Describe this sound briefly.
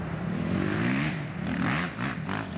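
Racing ATV engines revving hard and easing off in turn as quads power past, heard across a string of short clips.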